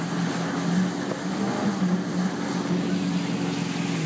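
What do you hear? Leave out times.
Motorboat engine running at speed while towing an inflatable ride, its drone shifting in pitch a couple of times as the throttle changes. Water spray hisses and slaps throughout.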